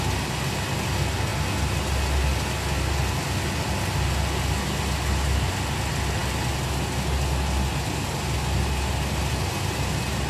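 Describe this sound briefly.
Steady low mechanical rumble of a running engine.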